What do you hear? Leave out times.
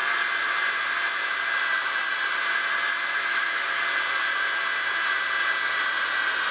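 DeWalt random orbital sander running steadily with a fine-grit disc against the steel head of a hatchet: a steady high whine over a hiss.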